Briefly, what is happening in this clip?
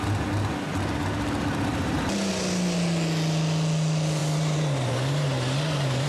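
Turbocharged diesel engine of an International Harvester hot farm pulling tractor, run at full power while it drags a weight-transfer sled. Its pitch wavers up and down repeatedly as the load builds.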